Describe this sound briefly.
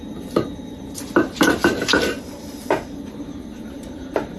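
Stone roller of a volcanic-stone metate grinding raw tomato, chile, onion and garlic on the slab.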